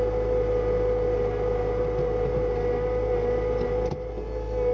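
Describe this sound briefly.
John Deere 2025R compact tractor's three-cylinder diesel running steadily under load while it pulls a rock rake, with a steady whine.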